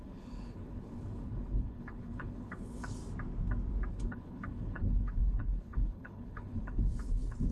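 Car turn-signal indicator ticking steadily, about three ticks a second, for several seconds inside an electric hatchback's cabin, over the low rumble of road and tyre noise.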